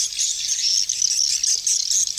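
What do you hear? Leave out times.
Swiftlets twittering in a dense, high-pitched chatter, the kind of swiftlet call played as a lure to draw the birds to a nesting house.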